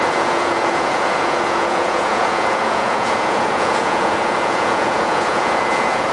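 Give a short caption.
Ship's engine room machinery running: a loud, unchanging machinery noise with a few high, steady whining tones through it.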